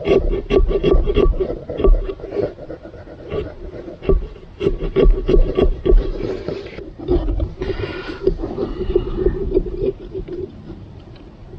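A thin pumpkin-carving saw sawing through pumpkin rind and flesh: quick back-and-forth rasping strokes, several to the second, in spells with short pauses.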